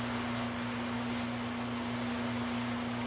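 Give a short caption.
Vertical milling machine running with a steady hum.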